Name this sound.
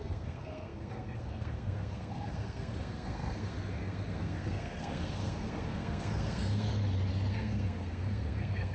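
vehicle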